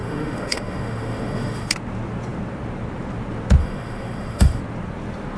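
Computer mouse clicking: two light clicks, then two heavier clicks with a low thump about a second apart, over a steady room hum.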